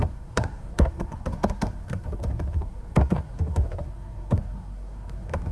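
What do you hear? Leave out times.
Typing on a computer keyboard: an irregular run of key clicks, coming in quick bursts with short pauses between words.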